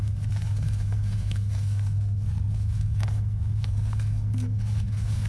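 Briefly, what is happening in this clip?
A steady low hum under sharp clicks of scissors snipping packing tape and the crinkle of a black plastic-wrapped parcel being pulled open.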